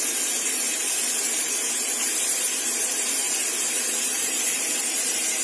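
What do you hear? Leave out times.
A steady, even hiss with no separate events.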